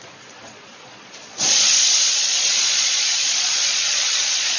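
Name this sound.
sizzling pan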